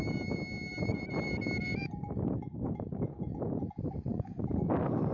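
Shepherd's kaval, a long wooden end-blown flute, holds one long high note over a steady rush of noise and stops about two seconds in. Irregular clicks and knocks follow over the continuing noise.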